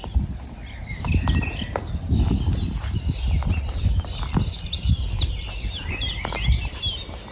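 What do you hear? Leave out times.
Crickets chirping steadily in a high, even, pulsing trill.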